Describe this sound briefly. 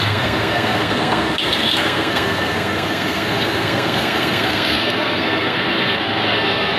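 Oil sizzling steadily in an iron kadai as burger buns deep-fry, over a gas burner running beneath.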